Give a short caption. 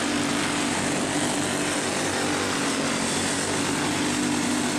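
Box stock dirt racing kart engines running around the oval, a steady loud din whose pitch wavers up and down as the karts pass.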